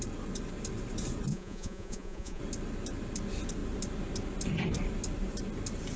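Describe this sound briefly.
Car driving on wet winter roads, heard from inside the cabin: steady road and engine noise with many small ticks and a few sharper knocks.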